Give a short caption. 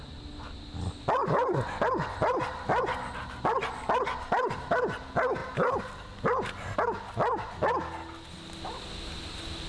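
A young mountain cur barking steadily at an opossum cornered in a hollow rotten log. The barks come in four runs of quick, evenly spaced barks, with short pauses between the runs.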